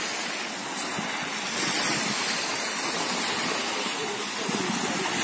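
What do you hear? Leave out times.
Small waves of the Sea of Azov lapping and breaking on a sandy shore, with wind noise on the microphone.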